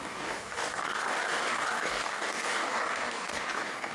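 Mountain bike rolling along a dirt trail: a steady crackling rush of tyres on the ground, with scattered clicks and rattles.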